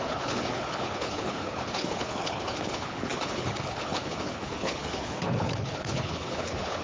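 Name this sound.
rumble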